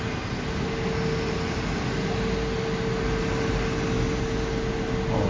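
Steady mechanical hum and hiss with a constant mid-pitched tone.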